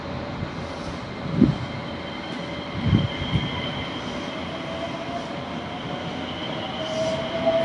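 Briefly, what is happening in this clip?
JR West 227 series 'Red Wing' electric train standing at the platform, its onboard electrical equipment giving a steady hum with faint whining tones over a hiss.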